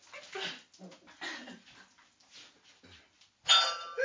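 Two people chugging shotgunned cans of beer: short gulping and gasping noises, then a louder vocal cry about three and a half seconds in.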